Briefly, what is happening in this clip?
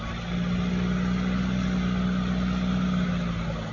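Nissan Patrol Y61's ZD30 diesel engine revving repeatedly, pitch climbing and dropping several times, as the truck works through deep mud, its tyres spinning and churning the mud.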